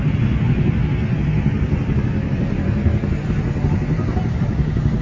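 Street traffic noise dominated by a steady low rumble from passing motorbikes and cars.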